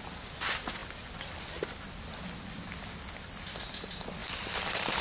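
Steady high-pitched insect chorus, with a few sharp rustling footsteps through the grass near the end.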